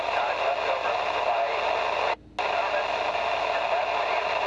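Steady FM static hissing from a Yaesu FTM-350 VHF transceiver's speaker, tuned to the ISS downlink on 145.800 MHz with the squelch open on a weak signal; it cuts out briefly about two and a half seconds in.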